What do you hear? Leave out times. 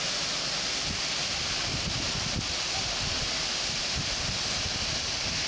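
Steady hiss of wind and surf on a beach.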